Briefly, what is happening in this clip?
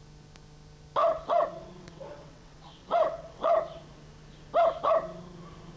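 A dog barking repeatedly: short sharp barks in bunches of two or three.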